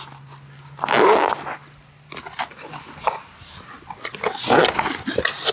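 Zip on a 4WD shower-tent awning's travel bag being pulled open in short rasping runs, with small clicks and rustles of the bag between them.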